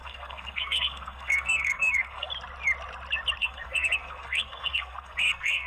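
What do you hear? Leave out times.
Orange-headed thrush calling in clusters of short, quick chirps and slurred notes with brief pauses between, over a steady background of running water.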